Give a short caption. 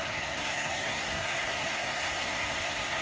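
Portable electric tire inflator running steadily with a fast, fine pulsing hiss as it pumps up a flat pickup tire.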